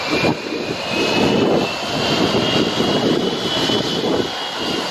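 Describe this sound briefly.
Boeing 767-300 jet engines on approach and landing.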